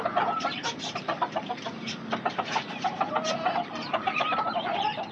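Chickens clucking: a quick, irregular run of short clucks with a few brief, higher calls in between.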